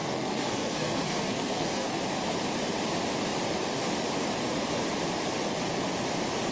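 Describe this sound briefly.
Waterfall and white-water rapids rushing steadily over rocks, a constant full roar of water.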